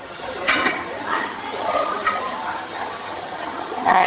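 Kitchenware being handled at a stove: a sharp metallic clink about three-quarters of a second in, followed by lighter knocks and handling noises, with faint voices in the background.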